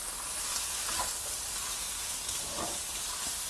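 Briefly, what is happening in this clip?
Wide rice noodles, chicken, squid and egg sizzling in a hot nonstick wok as a wooden spatula stirs and tosses them. Irregular scrapes and knocks of the spatula against the pan sound over a steady sizzle.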